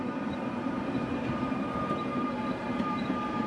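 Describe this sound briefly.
Tram rail-grinding train running along street tracks.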